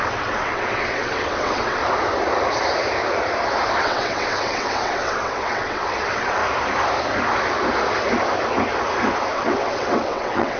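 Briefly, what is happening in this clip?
LMS Princess Royal class Pacific steam locomotive 6201 Princess Elizabeth approaching at speed, its exhaust and running noise a steady roar that grows louder as it nears.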